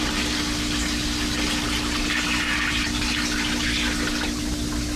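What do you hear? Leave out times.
Tap water poured from a 5-gallon plastic bucket into an aquarium, splashing and bubbling into the tank water in three long pours. A steady low hum runs underneath.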